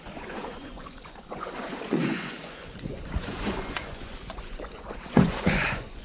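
Kayak being paddled and pushed through dense marsh reeds in shallow water: paddle strokes in the water and reeds brushing and scraping along the hull, with wind on the microphone. A few louder knocks stand out, one about two seconds in and the two loudest close together near the end.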